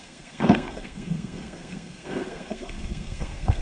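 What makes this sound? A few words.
water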